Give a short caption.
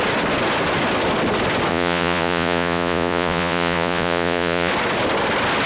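Long strings of firecrackers going off without a break: a dense, continuous crackle, loud enough to nearly overload the recording.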